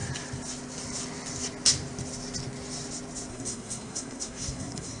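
A stack of paper baseball cards being shuffled through by hand: card edges sliding and flicking against each other in soft, quick ticks, with one sharper flick about two seconds in.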